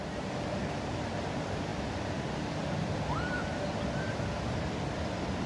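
Steady rushing outdoor noise, with a couple of short rising chirps about halfway through.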